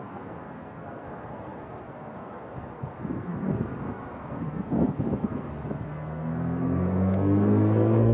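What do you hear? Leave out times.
Street traffic passing through an intersection.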